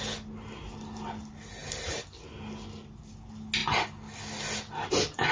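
Close-up eating sounds: chewing and smacking of a mouthful of lettuce-wrapped raw beef and rice noodles, with breaths, in short noisy bursts that come thicker near the end. A low steady hum lies beneath.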